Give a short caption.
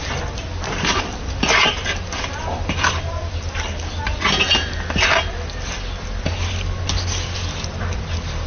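Rohu fish pieces coated in spices and mustard oil being mixed by hand on a metal plate: faint, irregular taps and scrapes as the fingers and fish pieces knock and slide against the plate.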